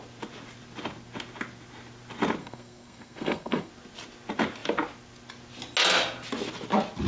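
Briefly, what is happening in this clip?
Irregular clicks, taps and clinks of a small hand tool on metal fittings as a motorcycle's fuel tank is being unbolted.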